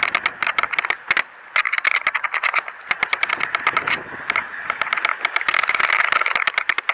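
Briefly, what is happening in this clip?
Air rushing over a model rocket's onboard camera as the rocket falls back toward the ground, heard as a dense, uneven crackle of rapid clicks and rattles, with brief lulls.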